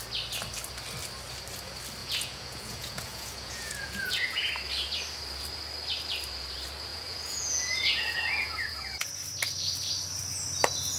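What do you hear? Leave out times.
Outdoor ambience of insects keeping up a steady high-pitched drone, with scattered bird chirps and small clicks.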